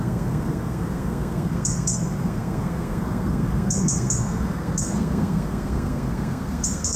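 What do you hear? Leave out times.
European robin giving alarm calls.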